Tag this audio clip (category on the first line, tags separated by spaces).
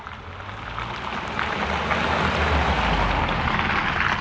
Sound effects > Vehicles
car combustionengine driving